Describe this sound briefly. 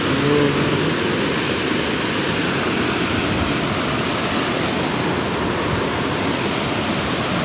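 Steady rushing roar of the Marsyangdi river's rapids churning white over boulders.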